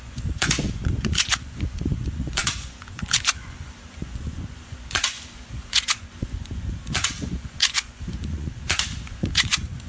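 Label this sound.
airsoft pistol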